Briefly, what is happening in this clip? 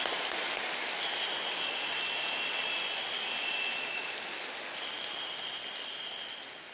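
Audience applauding.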